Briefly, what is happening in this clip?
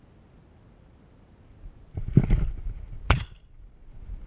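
Four shotgun shots fired at doves in flight.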